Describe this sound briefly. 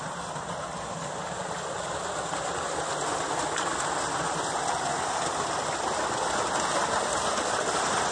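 Small forest creek rushing over mossy rocks in a little cascade.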